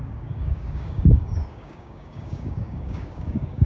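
Low, uneven rumble of wind and handling noise on a hand-held phone microphone as it is carried around the van, with one sharp thump about a second in and a couple of lighter knocks near the end.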